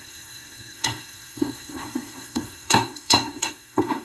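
A spoon stirring thick grated-yuca fritter batter in a glass bowl: soft scraping with a sharp clink of the spoon against the glass about a second in, then four more clinks in quick succession near the end.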